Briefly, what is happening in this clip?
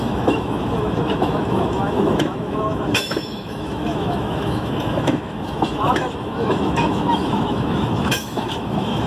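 Passenger train coaches rolling past close by: a steady rumble of wheels on rail, with sharp clanks.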